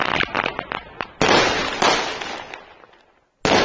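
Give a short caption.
Fireworks display: aerial shells bursting in rapid volleys of bangs and crackle. Each run of bursts dies away, and the sound breaks off and starts again abruptly at full loudness several times.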